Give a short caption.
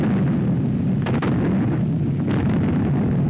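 Battle sounds: a steady heavy rumble of explosions and gunfire, broken by repeated sharp bangs at irregular intervals.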